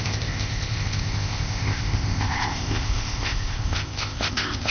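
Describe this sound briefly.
Steam traction engine running as it drives slowly closer: a steady low rumble.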